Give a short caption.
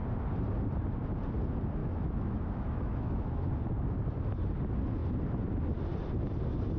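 Steady road noise of a car driving at highway speed: a low tyre-and-engine rumble with wind noise, unchanging throughout.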